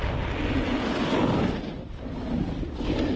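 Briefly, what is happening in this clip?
Snowboard edge carving through groomed snow in linked turns.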